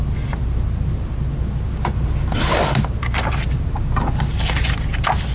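A Fiskars sliding paper trimmer cutting cardstock: the blade carriage is pushed along the rail in a short, rising scrape that ends in a sharp click about two and a half seconds in. Near the end the paper is slid across the trimmer base, followed by another sharp click.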